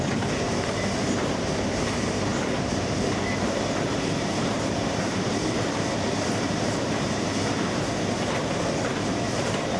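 Steady clattering run of factory machinery at constant loudness, with no pauses.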